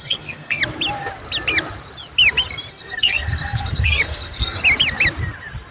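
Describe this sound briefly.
Surrounding birds chirping and calling in many short notes.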